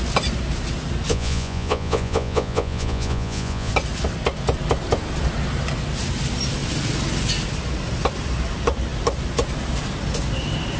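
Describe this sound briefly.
A steel cleaver slicing cucumber on a thick round wooden chopping block: short runs of quick, sharp knocks as the blade hits the wood, over a low rumble of street traffic.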